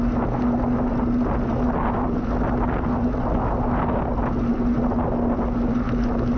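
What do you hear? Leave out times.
Steady riding noise from a bicycle on a paved trail: wind rushing over the microphone and tyre rumble, with a constant low hum underneath.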